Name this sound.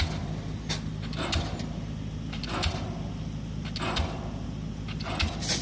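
pile driver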